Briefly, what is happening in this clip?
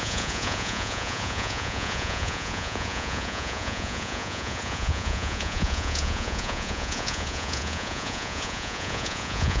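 Steady rain hiss, with scattered faint crackles from a wood fire burning in a small grill.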